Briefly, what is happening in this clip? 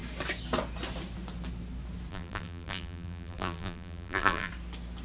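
Scattered faint clicks and rustles of small objects being handled, about half a dozen in all.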